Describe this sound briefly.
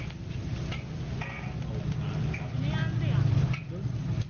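Food frying in a wok at a fried rice and noodle stall: a continuous sizzling hiss with a metal spatula scraping and clinking, over a steady low hum.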